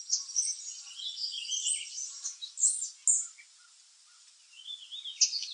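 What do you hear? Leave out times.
Small birds chirping.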